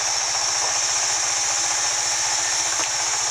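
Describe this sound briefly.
Large vertical band saw running and cutting lengthwise through a log.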